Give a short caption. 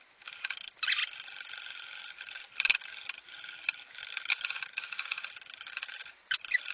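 Metal wire balloon whisk beating instant dessert mix and milk in a glass bowl: rapid clicking and scraping of the wires against the glass.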